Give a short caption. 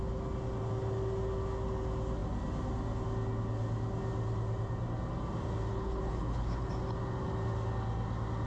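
A large party fishing boat's engines running steadily under way, a constant low hum over a steady rush of wind and water along the hull.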